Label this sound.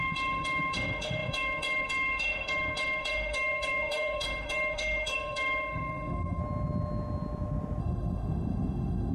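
crossing bell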